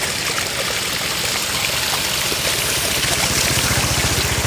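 Floodwater running steadily. A low, fast throbbing underneath grows louder toward the end.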